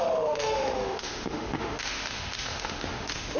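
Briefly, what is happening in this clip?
Step team stepping: a rapid, continuous rhythm of foot stomps and hand claps.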